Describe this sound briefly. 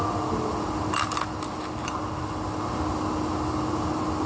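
Steady machine hum with a constant low tone in the background.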